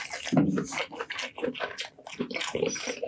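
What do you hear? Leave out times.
Close-miked wet chewing and lip-smacking of a person eating baked meat with his hands, with squelchy, sticky sounds of fingers pulling at the meat. The sounds come as a dense run of irregular clicks and smacks.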